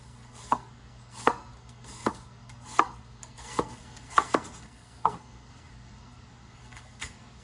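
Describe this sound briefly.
Chef's knife chopping cilantro and bell peppers on a bamboo cutting board.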